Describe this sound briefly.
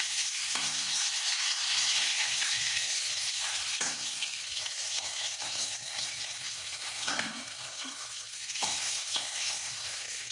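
Fish pieces sizzling as they fry in hot mustard oil in a metal kadai. A metal spatula scrapes and knocks against the pan as it turns the fish and lifts it out.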